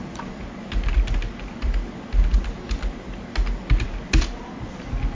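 Typing on a computer keyboard: a run of irregular keystrokes, the loudest about three-quarters of the way through, as a file name is entered.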